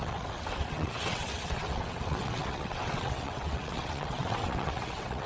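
Wind buffeting the microphone on the open deck of a ro-ro ferry under way, over the ship's steady rumble and the hiss of the sea, with the hiss briefly swelling about a second in and again near the end.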